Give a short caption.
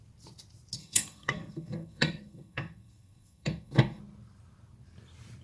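Brake shoes and return springs being worked onto a Classic Mini rear drum-brake backplate by hand: a run of irregular metallic clicks, clinks and knocks.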